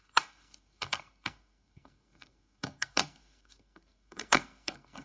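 Makeup palettes being handled: a series of irregular sharp clacks and taps as the cases are picked up, knocked together and set down in a plastic drawer organizer.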